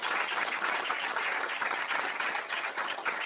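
Audience applauding, many hands clapping steadily, with the speaker at the podium clapping along.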